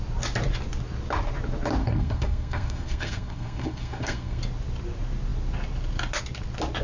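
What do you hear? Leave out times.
Hands working cardstock and a roll of double-sided adhesive tape: scattered soft taps and rustles of paper and tape.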